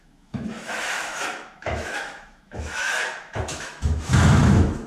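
Marshalltown 12-inch trowel skimming joint compound down a drywall seam: about five scraping strokes, the last one loudest and deepest.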